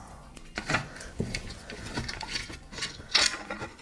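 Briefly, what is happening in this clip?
Carbon-fibre cooling shroud of a paramotor engine being worked loose and pulled off the cylinder by hand: irregular rubbing and scraping, with scattered light clicks and knocks of parts against the engine and wooden bench.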